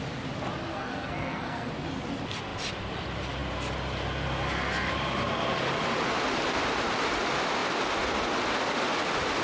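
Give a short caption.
Small sea waves washing onto a sandy beach.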